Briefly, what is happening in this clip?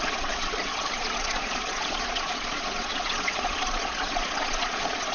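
Flowing stream water: a steady, even rush and trickle with no pauses.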